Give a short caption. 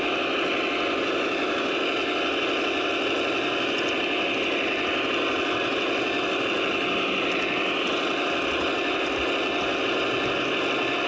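Sound decoders in a pair of HO scale GE AC6000CW model locomotives playing a recorded sixteen-cylinder turbo diesel engine through small onboard speakers. It runs steadily.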